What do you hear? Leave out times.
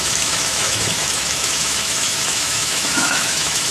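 Beef burger patties frying in cast iron skillets: a steady sizzle with fine crackling.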